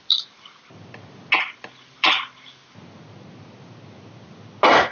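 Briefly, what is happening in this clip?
Carom billiard balls clicking as a three-cushion shot is played: a string of short, sharp clicks at uneven intervals.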